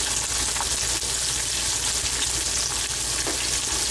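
Chopped onion sizzling in hot oil in a pan, a steady frying hiss with a few light crackles.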